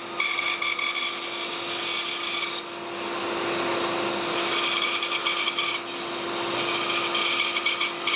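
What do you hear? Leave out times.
Bandsaw running with a steady hum while its narrow blade cuts a wooden block.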